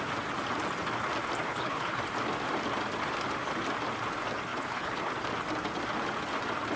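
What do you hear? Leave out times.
Steady rain falling: an even, unbroken hiss with a few faint ticks of individual drops.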